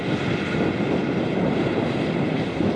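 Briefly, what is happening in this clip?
John Deere 8R 410 tractor engine running under load while pulling a 60-foot DB60 planter, with steady whining tones over the engine noise. It grows steadily louder as the tractor approaches.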